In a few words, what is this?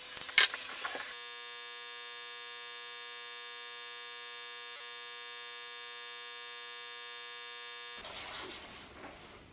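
sanding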